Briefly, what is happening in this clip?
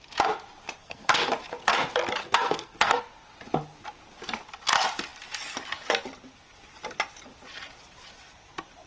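Wood being chopped and broken.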